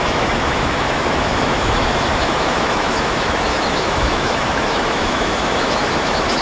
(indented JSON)
{
  "title": "大武鄉加津林溪, Taitung County - On the river bank",
  "date": "2018-04-13 16:48:00",
  "description": "On the river bank, Bird call, Stream sound, Dog barking\nZoom H2n MS+XY",
  "latitude": "22.41",
  "longitude": "120.92",
  "altitude": "43",
  "timezone": "Asia/Taipei"
}